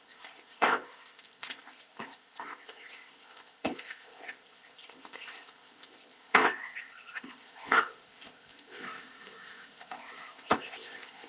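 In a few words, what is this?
spatula in pan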